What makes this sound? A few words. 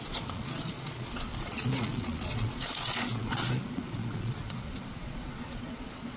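paper wrapper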